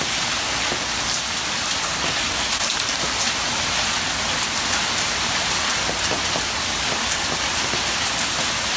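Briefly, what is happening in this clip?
Steady rain falling, with many separate drops striking close by and water dripping off an awning edge.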